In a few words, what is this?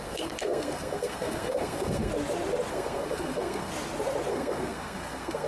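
pigeon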